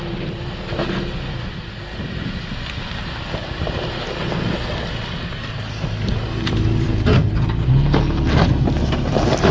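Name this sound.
SUV engine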